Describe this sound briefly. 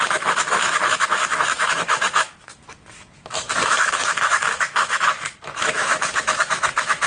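Coarse 100-grit sandpaper rubbed rapidly back and forth by hand over the servo mounting base of a molded composite glider wing, scuffing it before it is glued. The rasping comes in runs, broken by short pauses.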